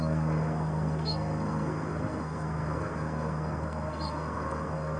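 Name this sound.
engine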